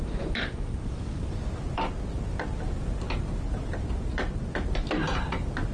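Steel needle plate of a Janome sewing machine being pressed into place and screwed down: a string of light, irregular metal clicks and taps, over a steady low rumble.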